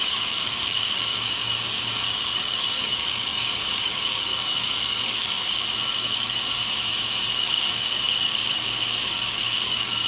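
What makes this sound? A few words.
band saw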